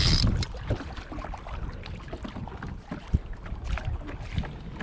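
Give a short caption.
Wind buffeting the microphone in gusts over open ocean, with the faint wash of water around a kayak.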